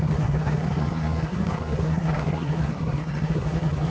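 A steady low hum under faint room noise, with no distinct event.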